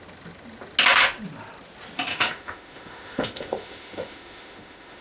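Painting tools being handled and set down on a table: one loud, short rattle about a second in, then a few lighter clicks and knocks.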